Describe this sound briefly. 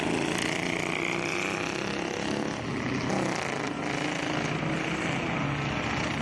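Several vintage pre-war vehicle engines running loudly together, their pitch rising and falling throughout as they rev.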